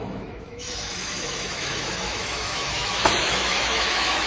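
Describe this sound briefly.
Mado Selekta 3 stainless-steel band saw running with no load.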